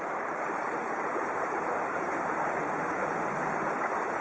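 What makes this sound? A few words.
creek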